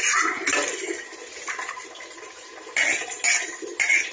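Steel spoon stirring rice in water in a stainless steel pot, clinking against the pot's sides: two sharp clinks near the start and three more about half a second apart near the end, with faint sloshing between.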